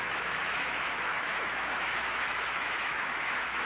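Studio audience applauding, a steady wash of clapping after a comedy punchline on a 1941 radio broadcast recording.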